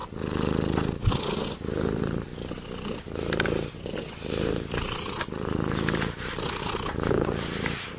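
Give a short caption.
Domestic cat purring steadily.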